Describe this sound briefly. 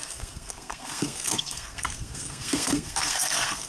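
Wet cloth being squeezed and worked by rubber-gloved hands in a plastic bucket of cement slurry: irregular squelching and sloshing with occasional knocks.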